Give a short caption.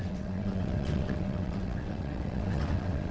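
Scania K230UB city bus's five-cylinder diesel engine running as the bus drives, with steady low engine drone and rattling from the bus body.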